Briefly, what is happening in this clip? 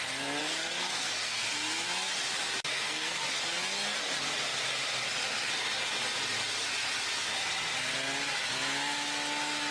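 1996 Polaris Indy snowmobile's two-stroke engine under way, its pitch rising and falling again and again as the throttle is opened and eased.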